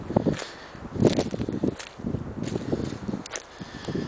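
Footsteps crunching through dry leaf litter and pine needles on a woodland floor: several irregular rustling, crackling steps, with a few sharp snaps near the end.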